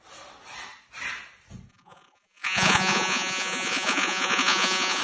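A few soft rustles, then a loud steady hiss that starts suddenly about two and a half seconds in and stops just before the end.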